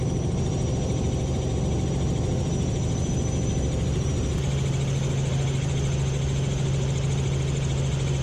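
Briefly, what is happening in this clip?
Helicopter running at a steady drone, with a thin high whine over a strong low hum.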